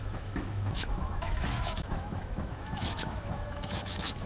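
Kitchen knife slicing a banana stem thinly on a wooden chopping block: a run of short slicing strokes through the fibrous stem, with sharp knocks of the blade on the board.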